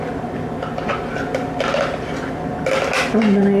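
A metal spoon scraping and tapping inside a plastic blender cup to get thick batter out: a few light clicks, then a cluster of louder knocks about three seconds in. A voice comes in near the end.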